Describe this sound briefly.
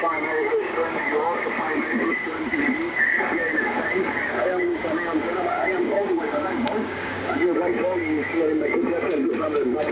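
Single-sideband voice from the other station on the 40-metre band, received on a Yaesu FTDX5000 transceiver: continuous thin, narrow-band speech over band noise.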